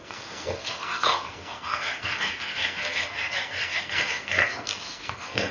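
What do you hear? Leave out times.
A French bulldog breathing with wheezy snorts while a hand brush is drawn through its short coat in repeated strokes.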